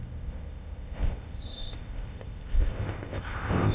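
A bird's short whistled call that slides down in pitch and then holds, about one and a half seconds in, with a fainter similar call near the end, over a low outdoor rumble and a soft low thump about a second in.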